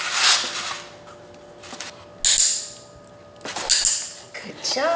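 Dog-training clicker giving sharp double clicks, once about two and a half seconds in and again about four seconds in, marking the moments the puppy works the box for a treat. In the first second, a rustle of the cardboard box as the puppy noses and paws it.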